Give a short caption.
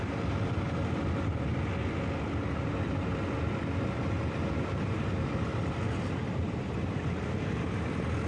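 Mahindra Arjun 605 DI tractor's turbocharged diesel engine running steadily as the tractor drives along a road, heard from the driver's seat.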